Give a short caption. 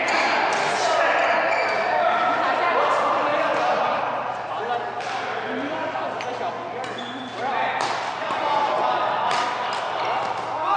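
A badminton rally: sharp hits of rackets on the shuttlecock and thuds of footsteps on the court, with people talking throughout.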